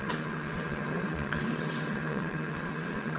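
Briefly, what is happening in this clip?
Room tone: a steady low hum with a few faint light ticks.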